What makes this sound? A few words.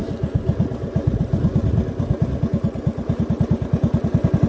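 motorcycle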